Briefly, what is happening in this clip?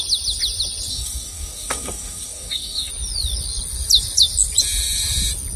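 Wild birds chirping and calling.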